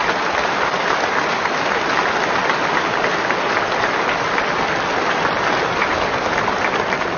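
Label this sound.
audience applause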